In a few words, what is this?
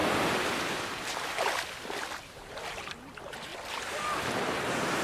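sea waves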